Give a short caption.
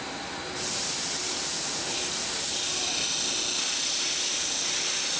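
DL 300 profile knife grinder running, its grinding wheel working a cutter knife with a steady machine hum and hissing grinding noise.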